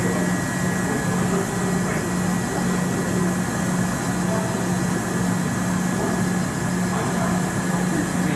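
Station platform PA announcement in Japanese of a train arriving at platform 1, heard faintly over steady station noise, with a low hum pulsing on and off at an even rate.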